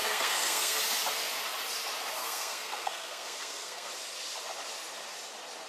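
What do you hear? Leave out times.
Keihan 1000 series electric train running past.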